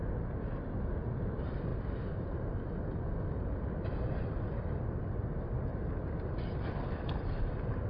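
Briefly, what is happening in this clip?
Low-tide ocean surf: a steady low rumble from waves breaking offshore.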